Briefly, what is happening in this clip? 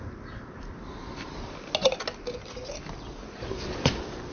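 Handling noise from working PVC drain fittings.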